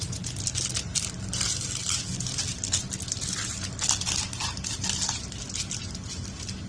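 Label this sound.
straw wrapper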